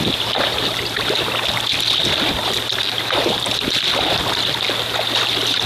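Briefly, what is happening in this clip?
Sea kayak being paddled: the paddle blades dipping and splashing, with water trickling and dripping off them.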